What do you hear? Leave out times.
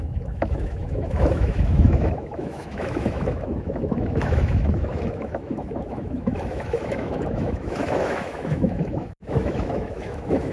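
Wind buffeting the microphone over water slapping against a drifting fibreglass boat's hull, in uneven gusts.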